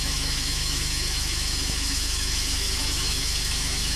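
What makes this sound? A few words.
water tap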